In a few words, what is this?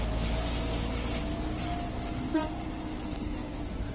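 truck engine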